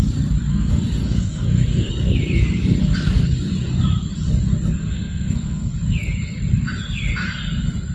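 Forest birds calling with short whistled notes that mostly slide downward, several times, over a low steady rumble and a thin steady high tone.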